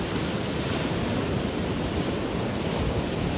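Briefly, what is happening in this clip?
Ocean surf breaking and washing over rocks and sand, a steady rushing noise, with wind buffeting the microphone.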